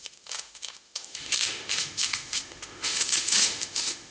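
A strip of white cloth being cut with a knife. About eight short, sharp rasping rips come from about one and a half seconds in until near the end, the loudest just before the end.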